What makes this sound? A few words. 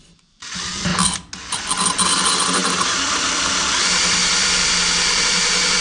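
drill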